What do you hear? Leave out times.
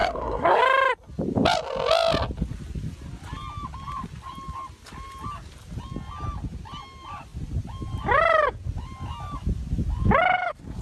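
Red-crowned cranes calling: a long series of loud, trumpeting calls with their bills raised skyward. The calls come thick and fast through most of the stretch.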